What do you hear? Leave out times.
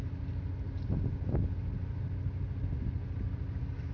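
Ship's engine running steadily, a low, even hum, with a few faint light clicks over it.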